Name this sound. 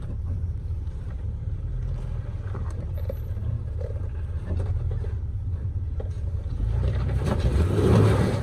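jeep engine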